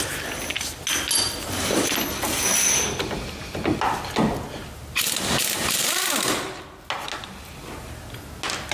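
Handheld pneumatic air tool with a 3/4-inch socket run in short bursts to break loose and spin out rusty brake caliper guide pin bolts, the longest and loudest burst about five and a half seconds in. Sharp clicks and knocks of the socket and tool against the caliper bracket come between the bursts.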